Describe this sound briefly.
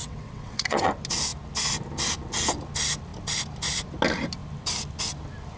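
Aerosol can of black high-temperature silicone coating sprayed onto exhaust header wrap in many short, hissing bursts, with a few sharp taps in between.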